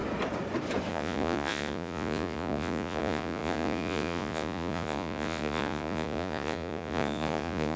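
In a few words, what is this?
freight train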